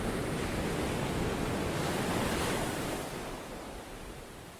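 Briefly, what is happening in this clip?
Ocean surf breaking on a sandy beach, a steady wash of waves that swells and eases.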